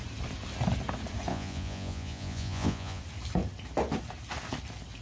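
Cardboard packaging being handled as the knife's retail box is lifted out of its shipping carton, with a few sharp taps and knocks, the clearest about three to four seconds in.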